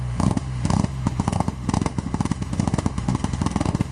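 Rally car's engine running with a rough, pulsing idle while it waits on the stage start line, with two short throttle blips in the first second.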